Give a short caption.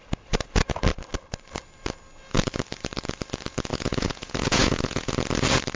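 Crackling static.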